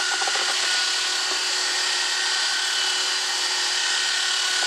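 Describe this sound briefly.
Corded electric drill with a mixing paddle spinning in a bucket of clay mortar.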